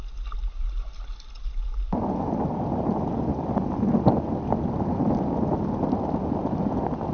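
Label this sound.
kayak paddling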